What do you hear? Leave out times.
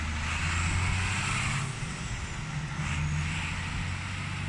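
Straight-piped diesel engine of an International 1255 tractor driving past.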